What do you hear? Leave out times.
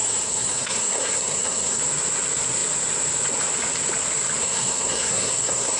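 A steady high-pitched drone of insects over the rushing of a muddy stream.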